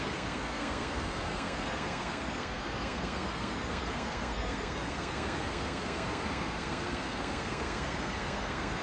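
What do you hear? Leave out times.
Floodwater in a swollen urban stream rushing past concrete bridge pillars: a loud, steady roar of fast-moving water.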